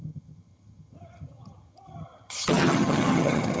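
Detonating-cord breaching charge going off against a plywood wall about two and a half seconds in: one sudden blast that keeps rolling for over a second. Laughter starts near the end.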